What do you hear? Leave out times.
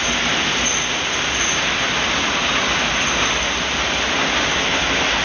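Freight train of hopper wagons rolling past close by, a steady rumble and rattle of wheels on rail.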